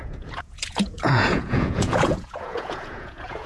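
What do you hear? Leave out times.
Bare feet wading through shallow river water among rocks and branches: sloshing, splashing steps.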